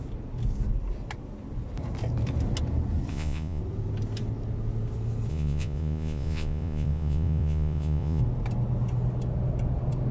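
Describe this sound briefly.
Car driving, heard from inside the cabin: steady engine and road rumble, with a humming engine tone that comes and goes and scattered light clicks and rattles.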